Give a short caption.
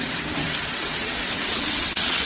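Chicken breasts sizzling in hot oil in a cast iron skillet, a steady hiss as they sear.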